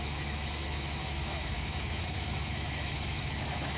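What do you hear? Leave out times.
Toyota forklift's engine running close by, its pitch rising and falling as it works.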